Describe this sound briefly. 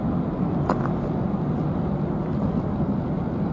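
Steady low rumble of ships' engines and machinery across the harbour.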